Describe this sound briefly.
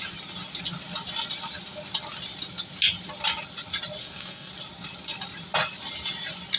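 Steady sizzling hiss from food cooking on the stove, with a few sharp clicks of a spoon against a plate.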